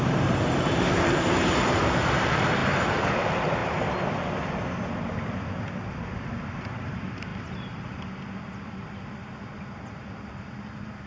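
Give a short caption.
A passing vehicle.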